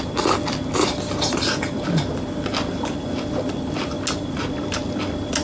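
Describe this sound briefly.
Close-up biting and chewing of a fresh lettuce wrap around a beef-in-betel-leaf (bò lá lốt) roll: a string of irregular crisp crunches.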